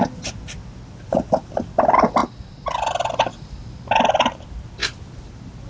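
Raccoon kits calling: a run of short chirps, then two longer buzzy, trilling calls about three and four seconds in, and one more short chirp near the end.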